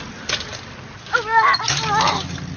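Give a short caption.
A BMX bike rolling over a concrete sidewalk as it passes close by, its loose parts and chain rattling and clicking.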